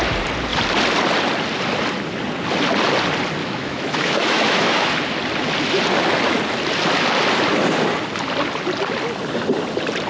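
Small waves breaking and washing up a sandy beach, the surf swelling and easing every second or two, with some wind on the microphone.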